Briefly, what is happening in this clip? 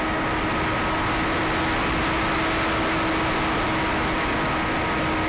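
Skysurfer glider's electric motor and pusher propeller running steadily in flight, heard from on board as a constant whine over rushing wind.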